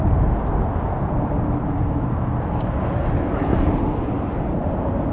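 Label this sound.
wind and traffic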